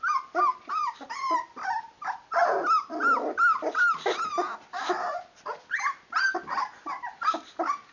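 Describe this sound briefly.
Sixteen-day-old Rhodesian Ridgeback puppies whining and squealing over and over, calling for their mother to feed them.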